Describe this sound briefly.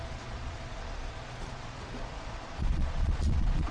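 Handling noise in a clothes dryer's sheet-metal cabinet.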